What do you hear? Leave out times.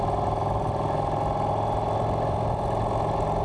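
Motorcycle engine running steadily at cruising speed while pulling uphill, heard from on the bike.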